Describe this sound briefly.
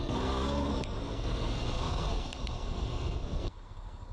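Motorcycle engines under hard throttle during wheelies, with wind rushing over the mic and several abrupt changes in sound where the clips are cut together.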